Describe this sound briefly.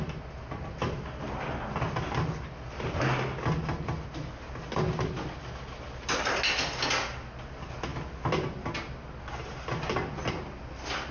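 Stainless steel pans being scrubbed and knocked about in a commercial pot sink, with frequent short clatters of metal and dishware over a steady low machinery hum.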